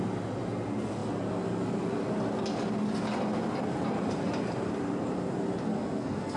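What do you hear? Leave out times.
Crawler crane's engine running steadily, with sharp metallic clanks from heavy steel plates being handled scattered through.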